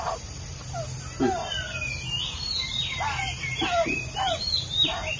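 Crow calling again and again in short calls while being hand-fed, the calls of a hungry bird, with more of them in the second half. Other birds chirp higher behind it over a steady high hiss of insects.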